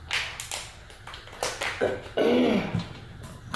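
Kitchen shears snipping through a king crab leg's shell, giving several sharp cracks, the loudest near the end. A short vocal sound from the eater comes in the middle.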